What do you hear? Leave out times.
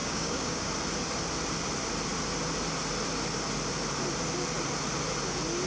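Steady, unchanging background noise with a constant low hum, like distant engines or machinery running.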